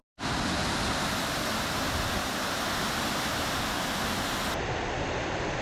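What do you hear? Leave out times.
Waterfall in full flow, its water pouring over rock ledges into the pool below with a steady, loud rush.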